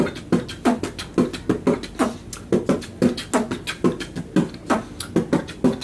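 A person beatboxing into a handheld microphone: a quick, steady rhythm of percussive mouth sounds.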